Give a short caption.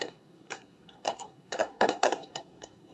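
Plastic makeup packaging handled and opened by hand.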